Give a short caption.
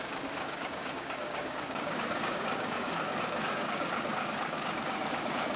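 Railway station ambience beside a standing narrow-gauge train: an engine running steadily under people's voices.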